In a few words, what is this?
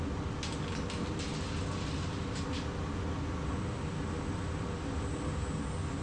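spindle motor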